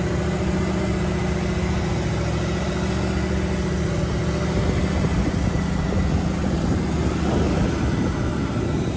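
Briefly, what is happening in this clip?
Freshly overhauled Chrysler 318 marine V8 running steadily on a test stand just after its first start.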